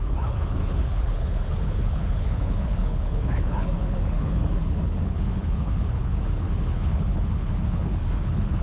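Loud, steady rush of wind and aircraft engine noise through the open door of a skydiving jump plane in flight, strongest in the low end. A couple of brief, faint voice calls come through it about a half and three and a half seconds in.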